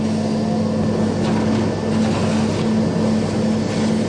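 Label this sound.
3D printer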